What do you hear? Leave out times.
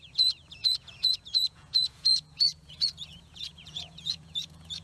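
Ducklings peeping.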